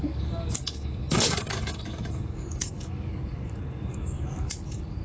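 A few scattered sharp clicks and knocks from kitchen scissors snipping the stems off small brinjals and the trimmed brinjals being set down in a steel bowl.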